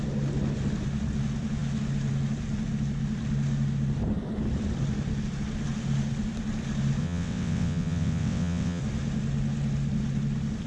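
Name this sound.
outboard motor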